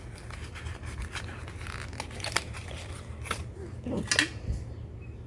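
Clear plastic packaging crinkling and rustling as a small toy is handled out of it, in a string of short, irregular crackles and clicks.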